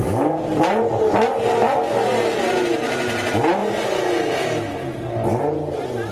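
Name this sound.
car engine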